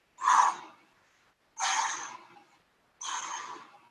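A woman breathing out hard with the effort of bicycle crunches: three forceful exhales about a second and a half apart.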